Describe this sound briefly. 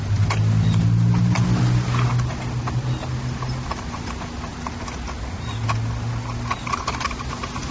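Hand screwdriver backing small screws out of an e-bike battery's plastic lock housing.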